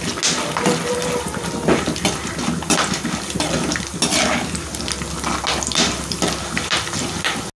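Peanuts, chana dal, urad dal and mustard seeds frying in hot oil in a non-stick kadai for a tempering: a steady sizzle with many sharp crackles and clicks, and a slotted metal spatula scraping and knocking against the pan as it stirs. The sound cuts out for a moment near the end.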